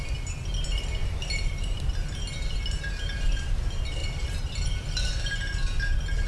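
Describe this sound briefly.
Bells on grazing cattle clinking and tinkling irregularly as the cows move their heads, over a low steady rumble.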